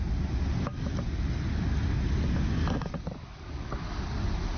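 Wind rumbling on the microphone, with a few light clicks about a second in and again around three seconds.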